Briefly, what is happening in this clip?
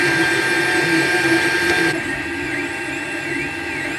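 Desktop 3D printer running a print.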